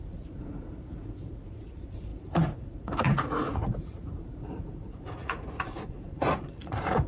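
Small glass whisky bottles handled in a cardboard gift box: a sharp knock as a bottle is set down about two seconds in, then scraping and knocking as the bottles are shifted, a few light ticks, and two short rubbing bumps as a bottle is lifted back out.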